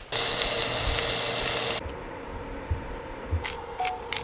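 Spray can giving one steady, hissing burst of about a second and a half that cuts off sharply, followed by a few faint clicks.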